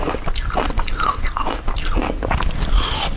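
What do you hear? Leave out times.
Biting and chewing hard-frozen passion-fruit ice pieces: a dense, irregular run of crunches as the ice breaks between the teeth.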